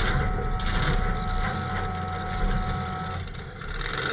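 Demolition derby truck's engine running, heard from inside the stripped cab as a heavy rumble with clatter on top, and a steady high whine that cuts off about three and a half seconds in.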